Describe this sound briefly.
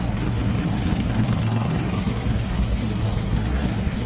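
Bell 412EPi twin-turbine helicopter hovering just above the ground, its four-blade main rotor beating steadily over the turbine whine. The sound holds steady in pitch and level throughout.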